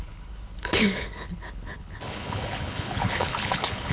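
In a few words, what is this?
water splash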